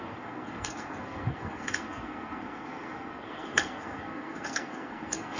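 Scissors cutting through folded fabric: a series of short, sharp snips at uneven intervals, about eight in all.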